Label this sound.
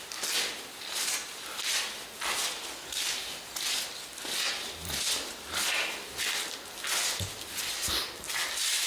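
footsteps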